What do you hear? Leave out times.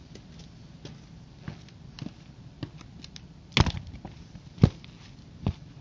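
White Nike Air Force 1 sneakers stepping and scuffing on brick paving close to the microphone. Scattered light clicks and taps.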